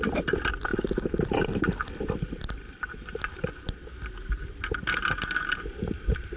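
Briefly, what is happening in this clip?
Underwater sound picked up by a diver's camera: muffled rushing and gurgling of water, with many scattered clicks and knocks.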